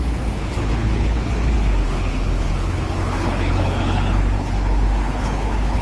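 Street traffic: a steady low rumble of road vehicles running nearby.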